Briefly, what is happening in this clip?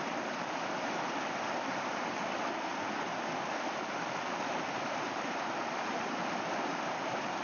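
Stream water cascading over rocks: a steady, loud rush of whitewater.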